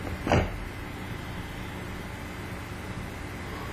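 A single short, sharp click about half a second in, then only steady low background noise while a cigarette-style e-cigarette is drawn on without an audible puff.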